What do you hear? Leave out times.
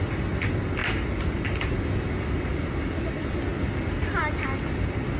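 Steady low rumble and hiss of outdoor ambience on an open ship deck, with brief faint voices now and then.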